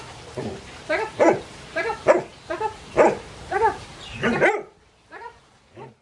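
A border collie barking in a quick run of about a dozen sharp barks, then two fainter barks near the end: the dog talking back at its handler during trick training.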